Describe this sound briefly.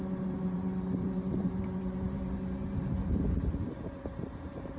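Heavy-equipment diesel engine working under load.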